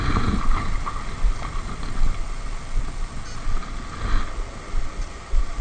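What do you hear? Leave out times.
Low rumbling and soft knocks of a camera being handled and moved about, with light rustling.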